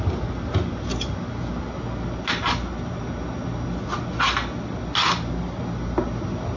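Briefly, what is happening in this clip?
A glass bowl is set down on a kitchen counter with a sharp knock.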